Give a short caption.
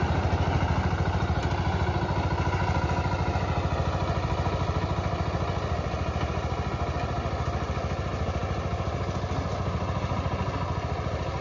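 VST Shakti 130 DI power tiller's single-cylinder diesel engine running steadily.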